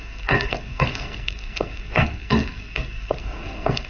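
A spatula stirring a thick chocolate mixture in a glass mixing bowl, knocking and clinking against the glass in irregular strokes. One clink, about two seconds in, is the loudest.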